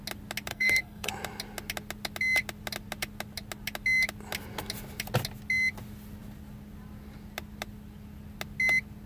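Handheld iCarsoft i980 diagnostic scan tool beeping at its key presses while its arrow key is pressed to page through the live data: five short, high beeps spaced unevenly. Soft clicks of the keys come between them, over a low steady hum.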